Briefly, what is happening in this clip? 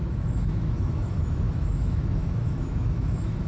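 Automatic car wash heard from inside the car: a steady low rumble of the wash machinery and water spray on the car's body, muffled through the cabin.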